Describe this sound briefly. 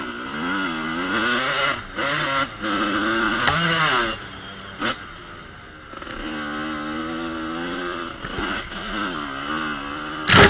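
1986 Kawasaki KX125's two-stroke single-cylinder engine on the move, revving up and falling back again and again as the rider works the throttle and gears over a rough trail.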